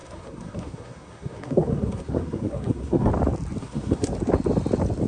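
Wind buffeting the microphone: a low, uneven rumble that grows louder and gustier about one and a half seconds in.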